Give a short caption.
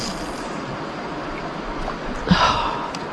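A person breathing out heavily.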